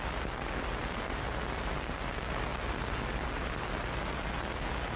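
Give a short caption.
Steady hiss with a few faint scattered clicks: the background noise of an old film soundtrack.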